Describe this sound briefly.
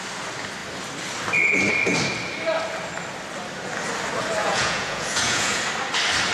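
Ice hockey game in a rink: shouting voices over a steady din, with scattered knocks of sticks, puck and skates on the ice and boards.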